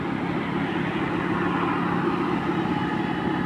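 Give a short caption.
Steady engine drone and road noise of a vehicle driving at speed on a highway.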